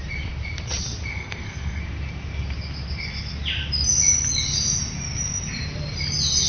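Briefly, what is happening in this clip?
Outdoor ambience.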